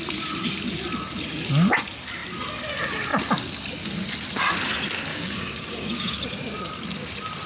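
Small dog barking: one sharp bark about one and a half seconds in, then two quick barks a second and a half later.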